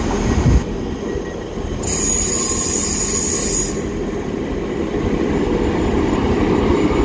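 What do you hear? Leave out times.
A train running at a station platform.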